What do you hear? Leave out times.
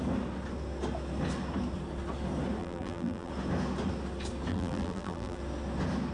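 Cup filling and sealing machine running: a steady mechanical hum and clatter.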